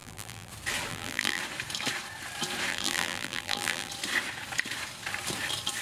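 Crisp fried grasshoppers being tossed and mixed by a gloved hand in a stainless steel bowl: a dry, irregular crackling and rustling with many sharp clicks, starting about a second in.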